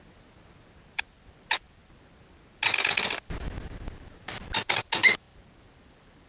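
Broad-nibbed calligraphy pen scratching across paper as letters are written: two faint ticks, then a rasping scrape about two and a half seconds in and a cluster of short scratchy strokes about four and a half seconds in.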